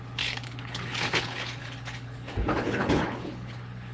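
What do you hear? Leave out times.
Kitchen handling noises: scattered knocks, clacks and clatters of things being moved and set down.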